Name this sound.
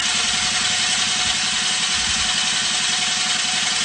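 ATV starter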